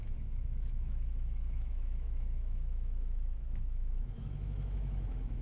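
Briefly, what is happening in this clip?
Mk5 Golf with a 2.0 TDI PD four-cylinder diesel rolling out under way.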